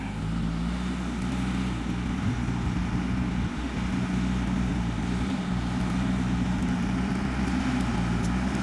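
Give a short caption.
JCB 3DX backhoe loader's diesel engine running steadily as the machine works the soil.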